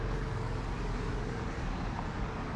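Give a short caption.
Steady city road traffic.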